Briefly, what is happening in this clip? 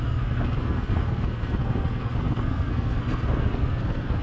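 Honda Transalp XL650V's V-twin engine running steadily under way, with wind noise on the microphone.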